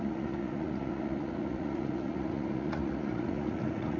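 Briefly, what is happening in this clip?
Rear-loading garbage truck running steadily at the curb, its engine giving a constant, even hum.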